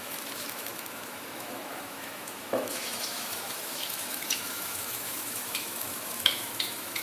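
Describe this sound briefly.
Besan pakora batter frying in hot ghee in a karahi: a steady sizzle with scattered sharp pops and crackles.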